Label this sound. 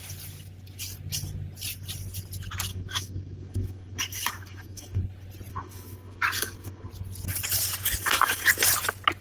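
plastic wrap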